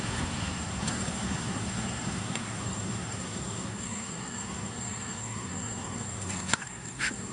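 A motor vehicle's engine running steadily, easing off a little after the start, with a thin steady high tone above it. A single sharp click comes about six and a half seconds in.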